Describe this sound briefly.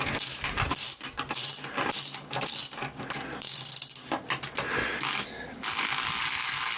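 3D-printed plastic clockwork motor running, its escapement wheel and pin fork clicking.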